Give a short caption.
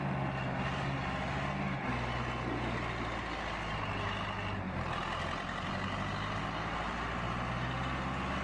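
John Deere 500C backhoe loader's engine running, its speed rising and falling as the machine drives across gravel and works the front loader.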